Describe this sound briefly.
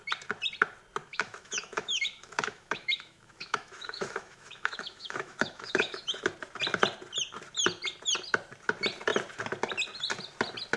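A brood of day-old chicks peeping.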